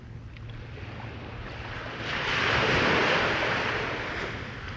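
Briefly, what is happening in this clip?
Small waves breaking and washing up on a sandy beach.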